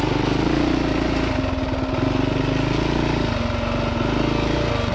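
Dirt bike engine running under load, its note stepping up and down several times as the throttle is opened and closed.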